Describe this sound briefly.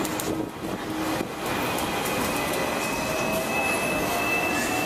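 Hong Kong double-decker tram running on its street track: a steady rumble.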